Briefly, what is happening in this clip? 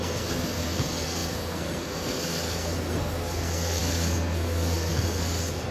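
Fujikyu limited-express train heard from its front cab: a steady low hum under rail and wheel noise, with a hiss that rises and falls in the higher range.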